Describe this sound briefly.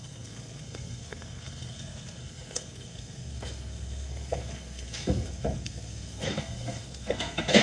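Four eggs sizzling steadily as they fry over easy in a nonstick frying pan. A few knocks and clatters of the pan being handled on the glass-top stove.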